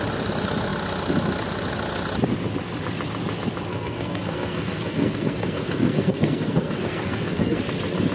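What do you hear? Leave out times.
Vintage grey Ferguson tractor engine running steadily while pulling a plough.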